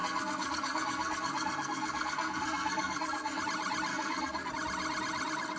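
Centre lathe parting off: the parting tool cuts into the spinning metal bar, giving a steady tone under a fast, even pulsing chatter.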